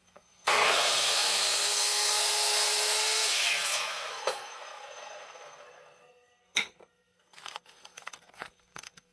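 Electric miter saw switched on about half a second in, its motor whining loud and steady for about three seconds while it cuts a wooden frame piece at 45 degrees, then spinning down with a falling whine after release. Short knocks and clicks of the wood being handled come before and after.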